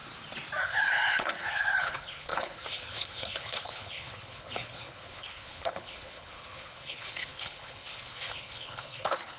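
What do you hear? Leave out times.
A cleaver chopping through raw chicken and bone onto a wooden cutting board in about a dozen sharp, irregular strikes, the loudest sounds.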